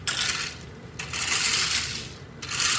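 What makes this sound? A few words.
rake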